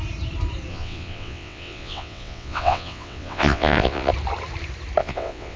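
Hooked carp splashing at the water's surface as it is drawn in on the line, with a short burst of loud splashes about three and a half seconds in and a few smaller splashes after, over a steady low rumble.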